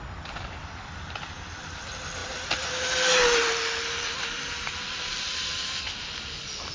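Rlaarlo AK-917 RC car with a brushless motor speeding past on asphalt: a rush of tyre hiss and motor whine swells to a peak about three seconds in, its whine dropping slightly in pitch as it passes, then fades away.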